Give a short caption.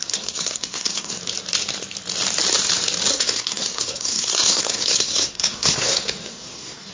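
Thin clear plastic packaging crinkling and rustling as a rolled diamond-painting canvas is handled, slid out of its sleeve and unrolled.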